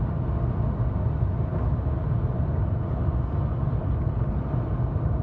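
Steady low rumble of a car driving at highway speed: tyre and road noise from the moving car.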